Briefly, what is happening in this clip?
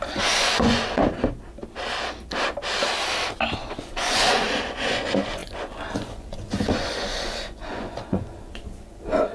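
Spoon and ice in a ceramic bowl of rice in ice water.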